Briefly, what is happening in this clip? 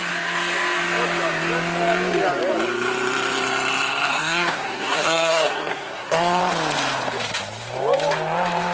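Rally car engine at full throttle, its pitch repeatedly climbing and dropping as the driver shifts gears and lifts, with gravel and tyre noise and a few sharp knocks.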